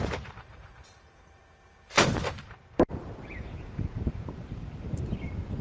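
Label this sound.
gunfire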